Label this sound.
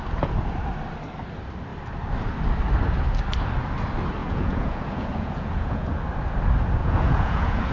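traffic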